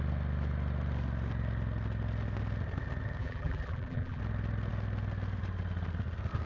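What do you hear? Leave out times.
Honda Varadero XL1000's 90° V-twin engine heard from the bike, its note shifting between steady levels with throttle and gears.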